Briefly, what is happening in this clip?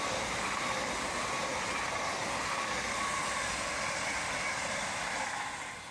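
Two passenger trains passing at speed.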